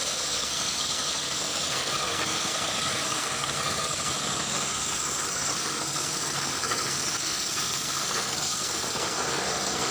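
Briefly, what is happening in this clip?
Engine-driven homemade circular sawmill ripping a mahogany log lengthwise, the blade cutting with a loud, steady noise over the engine's running.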